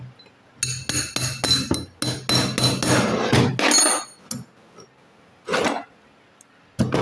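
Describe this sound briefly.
Hand tools and metal parts clinking and knocking against a Hero Splendor Plus aluminium cylinder head as its camshaft is fitted.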